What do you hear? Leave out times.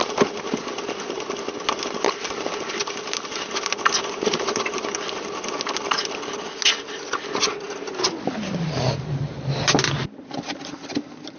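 Irregular clicks, scrapes and rattles from woodworking hand tools being handled and used on a wooden workbench, including a hand brace with an auger bit.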